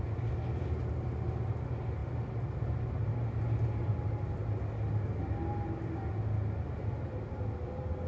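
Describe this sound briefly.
Cabin noise inside a New Flyer XD40 diesel city bus.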